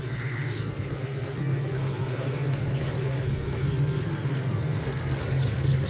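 A cricket chirping steadily, a high pulsed trill of about eight pulses a second, over a faint low hum.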